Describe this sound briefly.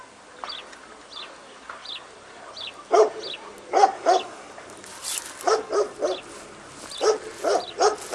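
A dog barking over and over in quick runs of two to four barks.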